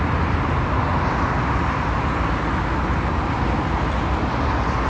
Contención Island Day 24 outer southwest - Walking to the sounds of Contención Island Day 24 Thursday January 28th
The Drive Moor Crescent High Street Grandstand Road
Joggers stepping off into the road
to avoid passing close
Very wet underfoot
A mixed flock of gulls
a low flying flock of geese
presumably Canadas
A flock of redwing
in roadside trees as I return
North East England, England, United Kingdom